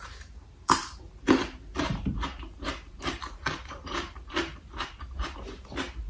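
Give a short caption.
Close-miked crunching and chewing of crisp vegetables such as cucumber dipped in chili paste, a fast run of short sharp crunches with a few louder bites.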